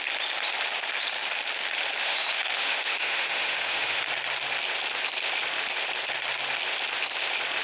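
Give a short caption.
Steady rain falling on fallen leaves: an even hiss with many small, irregular drop ticks throughout.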